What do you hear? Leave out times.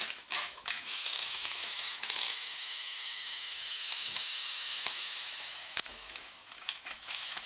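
A compact steam floor mop hissing steadily as it is pushed over a wooden floor.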